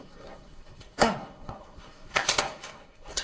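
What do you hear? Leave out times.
Steel screwdriver prying and scraping at a cut, rusty sheet-steel drip-rail strip on a 1969 Chevy Nova's roof edge, with sharp metallic clinks.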